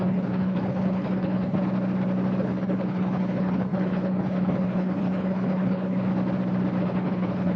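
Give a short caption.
The Rotax 582 two-stroke twin engine of an Air Creation microlight trike, running steadily at a constant pitch, with a dense rushing noise over it.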